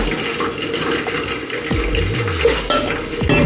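Making ugali in an aluminium pot: a steady hiss, then near the end a quick run of sharp knocks as a metal spoon scrapes and taps stiff ugali dough off the wooden stirring stick against the pot.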